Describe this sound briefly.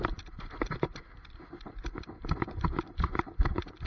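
A dog running across a lawn with a frisbee, its footfalls and the jolting of the camera strapped to its back making rapid thumps and knocks.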